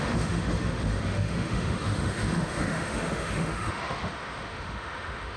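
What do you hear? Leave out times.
Freight train of tank cars rolling past below, a loud rumble with scattered clicks and knocks from the wheels on the rails.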